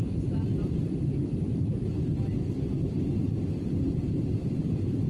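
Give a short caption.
Jet airliner cabin noise heard at a window seat: the steady, unchanging rush of engines and airflow, heavy in the low range.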